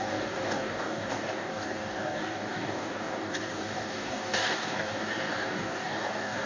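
Steady hum of factory machinery with two constant tones, and a few light clicks from hand work on a metal frame, the clearest about four and a half seconds in.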